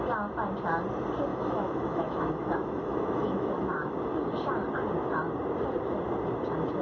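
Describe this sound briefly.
Cabin noise of an AREX 1000 series express train running.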